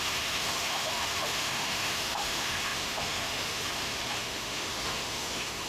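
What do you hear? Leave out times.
Flour-coated fish frying in hot oil in a frying pan.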